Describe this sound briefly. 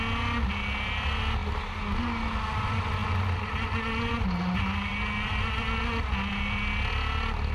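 Two-stroke 125cc shifter kart engine (TM KZ10) heard onboard, running at high revs along the straights. The engine note drops and climbs back several times as the kart slows for corners, with a low rumble of vibration and wind underneath.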